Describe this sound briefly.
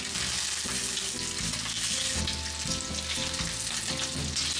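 Bacon strips sizzling in hot fat in a cast iron skillet, with occasional clicks and scrapes from tongs turning them.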